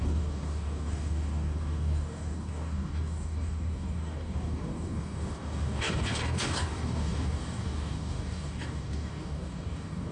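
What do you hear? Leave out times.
Homemade electric platform trolley driving along under power: a steady low hum.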